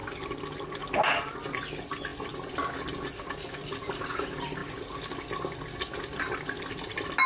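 Utensils clinking and scraping against a metal pressure cooker pot over a steady watery hiss. The loudest moment is a sharp metallic clink that rings on near the end.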